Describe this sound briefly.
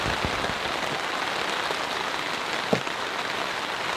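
Steady rain falling on the fabric of a dome tent, heard from inside.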